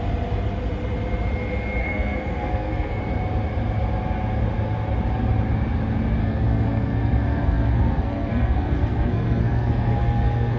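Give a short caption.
A JR 209 series 500-subseries electric train running between stations, heard from inside a passenger car: a steady rumble of wheels on rail and the car's running gear, growing slightly louder over the span.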